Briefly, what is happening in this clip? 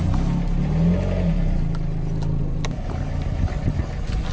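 Car tyre rolling slowly over plastic toys on asphalt, with a low engine and tyre rumble.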